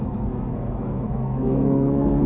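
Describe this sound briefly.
Ferrari 458 Italia's V8 engine heard from inside the cabin, pulling in fourth gear under gentle acceleration with a steady note.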